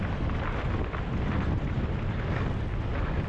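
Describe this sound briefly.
Wind buffeting the microphone of a camera on a downhill mountain bike at speed, with the tyres rolling over a rocky dirt trail and the bike rattling over bumps in many short clicks.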